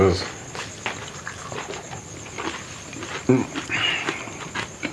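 Short spoken murmurs near the start and again about three seconds in, with light clicks of metal forks on a plate between them.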